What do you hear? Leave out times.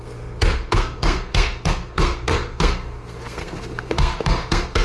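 Fingertips tapping shredded cheese down into aluminium foil pans on a wooden table.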